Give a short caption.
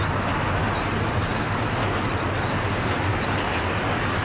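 Birds calling in many short, high chirps over a steady outdoor rumble.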